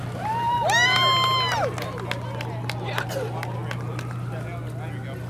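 A person's high-pitched scream, about a second long and starting about half a second in, from the shock of plunging into icy pond water, with shorter cries just before it.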